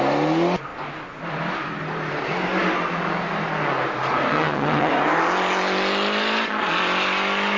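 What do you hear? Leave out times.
Rally car engine at full throttle.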